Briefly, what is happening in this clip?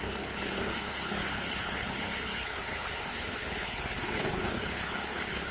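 Mini tractor's engine running under load as it drives through deep mud and water.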